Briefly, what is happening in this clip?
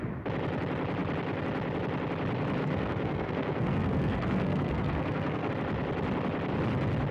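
Heavy gunfire and explosions.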